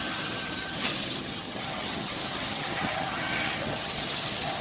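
Steady machine-shop noise: a constant hiss over a low machinery hum, with a steady high tone that cuts off about a second in.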